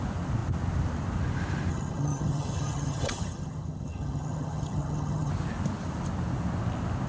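A golf club swung and striking a ball off grass turf: one sharp crack about three seconds in, over a steady low background rumble.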